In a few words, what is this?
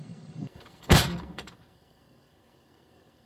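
car door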